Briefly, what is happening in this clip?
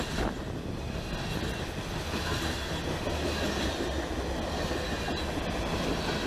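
BNSF freight train rolling past, a steady loud noise of steel wheels running on the rails that holds without a break.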